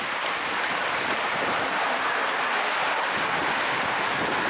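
A bunch of road racing bicycles sweeping past close by: a steady hiss of tyres on tarmac that grows a little louder as the riders near.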